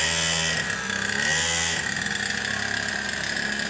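Small 50cc kids' motorcycle engine running. It is revved briefly twice in the first two seconds, then settles back to a steady idle.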